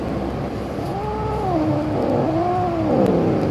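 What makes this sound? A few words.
cat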